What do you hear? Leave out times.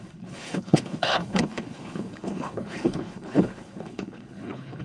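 Clicks, knocks and rustling of handling inside a glider cockpit, over a steady low rumble.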